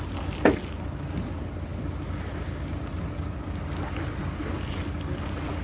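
Vehicle engine idling steadily, with wind rumbling on the microphone; a single sharp knock sounds just under a second in.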